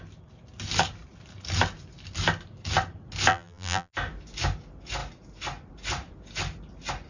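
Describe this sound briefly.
Kitchen knife chopping celery on a wooden cutting board.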